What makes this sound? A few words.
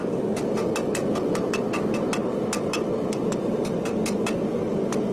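hammer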